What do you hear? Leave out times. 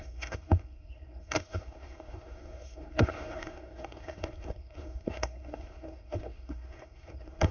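Axe blows splitting firewood rounds on the ground.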